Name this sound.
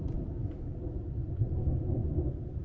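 thunder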